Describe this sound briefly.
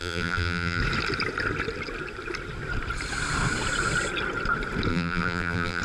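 Scuba diver breathing underwater through a regulator: two long hissing inhalations alternating with gurgling rushes of exhaled bubbles.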